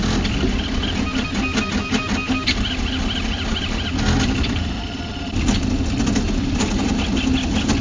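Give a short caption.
VzBot 3D printer running a print: a steady hum of its fans with the stepper motors chirping and whining in quick, irregular runs as the toolhead darts around.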